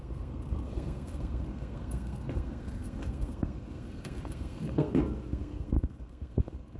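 A steady low rumble with a few sharp, separate clicks from about halfway through to near the end.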